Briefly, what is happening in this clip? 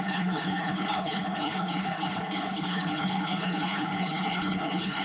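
Many large cowbells worn by a herd of cattle being driven down from alpine pasture, clanging together in a dense, continuous jangle.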